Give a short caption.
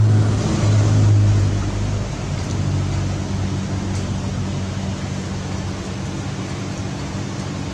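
Steady hiss of heavy rain.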